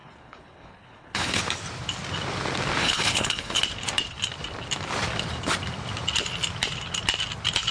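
Hammer driving a metal tent peg into straw-covered ground: a quick, irregular run of sharp metallic strikes, several a second, each with a bright ringing ping, starting suddenly about a second in.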